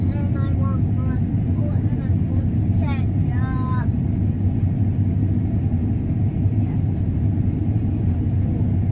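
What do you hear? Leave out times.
Combine harvester running steadily, heard from inside its cab as a constant low drone. Bits of muffled talk come and go over it.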